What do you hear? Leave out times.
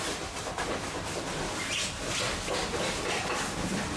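Hair-cutting scissors snipping through dry hair.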